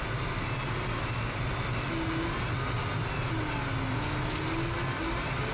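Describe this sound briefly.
Steady rush of air around a glider's cockpit in flight, with the variometer's audio tone sliding slowly down and back up in pitch as the glider circles in a thermal.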